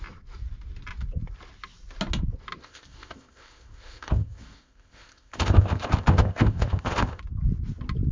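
Scattered knocks and thumps on a small fishing boat, with a loud burst of rapid thumping about five and a half seconds in that lasts under two seconds.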